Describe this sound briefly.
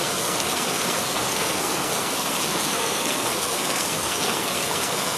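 Steady rain-like noise, an even hiss with faint scattered ticks, holding the same level throughout.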